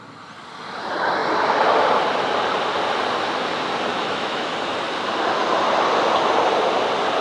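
Two coupled Alstom Régiolis B 85000 multiple units passing on a main line. The rush of wheels on rails swells about half a second in, then holds as a steady rolling rush while the coaches go by.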